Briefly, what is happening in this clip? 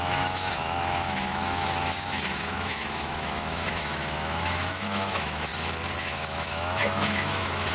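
Backpack brush cutters running as they mow weeds and grass.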